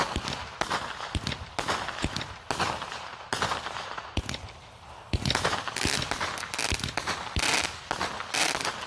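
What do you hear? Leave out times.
Consumer fireworks going off: many sharp pops and bangs.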